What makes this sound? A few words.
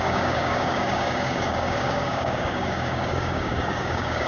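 tractor engine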